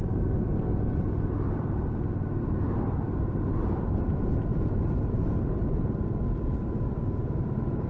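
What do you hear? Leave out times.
Kawasaki VN800 Drifter's 805 cc V-twin engine running steadily while the motorcycle is ridden.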